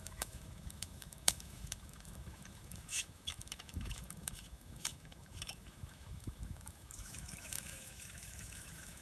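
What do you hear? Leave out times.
A wood campfire crackling with scattered sharp pops.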